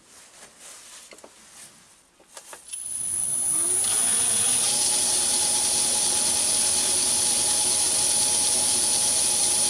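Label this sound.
lathe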